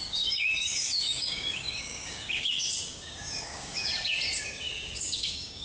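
Many short, high-pitched chirps and whistling calls overlapping, several at once, some sliding up or down in pitch.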